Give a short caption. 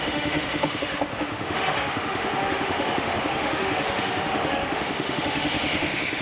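Engine-driven large circular saw (gergaji serkel) running steadily while ripping a soft kapok (randu) board lengthwise.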